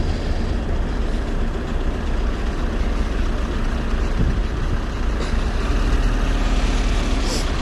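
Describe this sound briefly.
Motor vehicle engines running nearby, a steady low rumble.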